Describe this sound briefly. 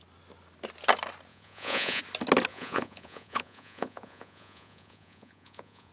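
Handling and unhooking a freshly caught fish in a kayak: gloved hands rustling against the fish.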